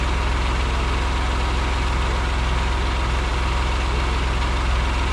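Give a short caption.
Diesel engine of a concrete mixer truck running steadily at idle, a continuous low drone.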